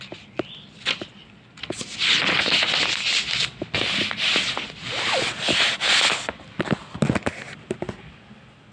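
Paper pages of a study book being turned by hand: two long rustling swishes with crackles and taps around them, dying away about seven and a half seconds in.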